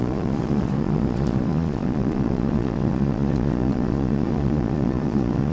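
Airliner cabin noise in flight: a steady, deep rush of engine and airflow noise that does not change.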